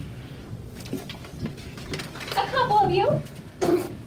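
Low room noise with scattered small clicks, and a short stretch of speech about two and a half seconds in. A sharp click comes near the end.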